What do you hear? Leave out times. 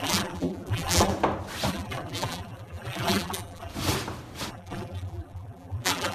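Dry cloth wiping over the fabric seat of a Mastella swing bassinet.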